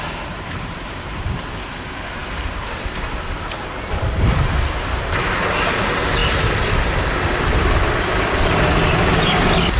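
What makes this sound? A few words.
wind noise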